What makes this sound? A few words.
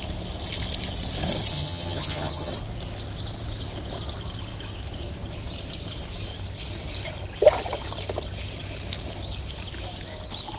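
watering can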